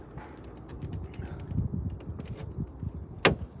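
Plastic trim tool levering a VW badge off a van's plastic front grille: quiet scraping with small ticks, then one sharp click near the end as the badge starts coming off its retaining clips.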